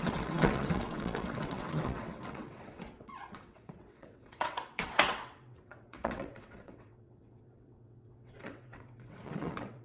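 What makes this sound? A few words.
salad spinner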